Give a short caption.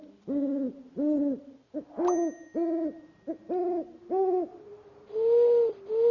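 An owl hooting.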